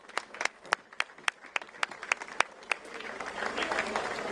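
A few people clapping, thinning to a steady beat of about three claps a second that stops about three seconds in, followed by a rising hum of crowd voices.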